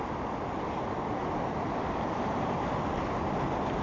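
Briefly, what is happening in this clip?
Steady rush of ocean surf breaking and washing up the beach, with wind buffeting the microphone.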